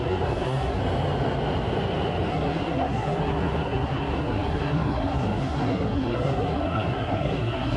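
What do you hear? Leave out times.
São Paulo Metro Line 4-Yellow train sounds over a steady rail rumble: the electric traction motors whine rising in pitch as a train accelerates out of the station, and later a whine falls in pitch as a train slows.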